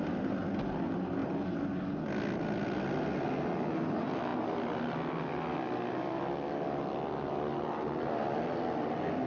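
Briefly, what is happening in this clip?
Several racing motorcycle engines running together at speed, their pitch rising and falling as they go.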